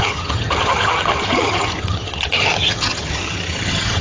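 Birds calling in the background, with one sharp click about halfway through.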